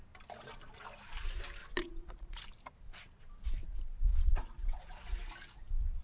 Soundscapes > Nature
Water Sounds, Koh Rong, Cambodia (May 7, 2019)
Field recording of gentle water sounds on the island of Koh Rong, Cambodia. Calm and peaceful ambiance.
peaceful, Rong, nature, Koh, ambient, calm, water, Cambodia